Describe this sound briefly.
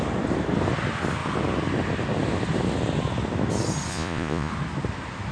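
Freight train of autorack cars rolling past at a steady pace: a continuous rumble with close-spaced clatter of steel wheels on the rails.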